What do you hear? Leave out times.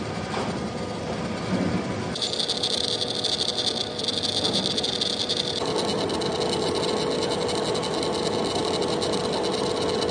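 Large engine lathe running, its cutting tool turning down a big steel shaft.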